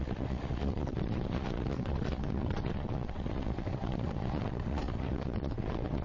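Wind buffeting the microphone at the open door of a moving passenger train, over the steady rumble of the train running.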